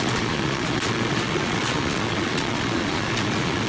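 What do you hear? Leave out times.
Laminar flow hood blower running steadily with a low hum.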